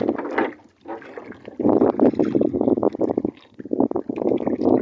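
Sea water splashing against the hull of a small wooden outrigger boat in uneven surges, with short quiet gaps between them.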